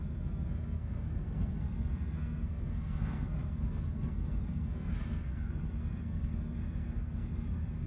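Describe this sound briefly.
Steady low road and engine noise inside the cabin of a car driving at speed, even in level throughout.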